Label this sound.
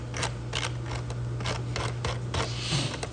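clicks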